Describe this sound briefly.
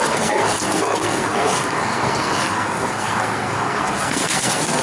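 Young mastiff-cross dogs playing.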